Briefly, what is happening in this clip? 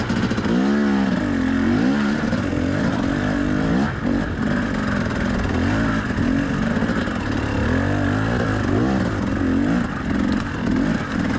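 A KTM two-stroke enduro motorcycle engine heard close from on board, revving up and falling back over and over as the throttle is worked through slow, tight, rocky terrain.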